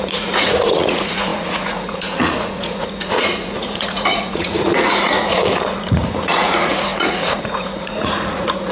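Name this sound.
cutlery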